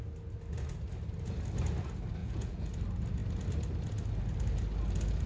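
Scania N230UD double-decker bus's engine heard from on board, running steadily as the bus drives along, growing louder about half a second in, with short rattles from the interior.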